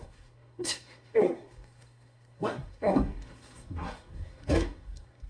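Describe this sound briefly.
Husky dogs barking in play: about nine short, separate barks, some sharper and higher than others.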